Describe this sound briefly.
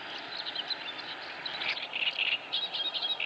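A brood of mallard ducklings peeping, a dense, unbroken run of short high calls from many chicks at once.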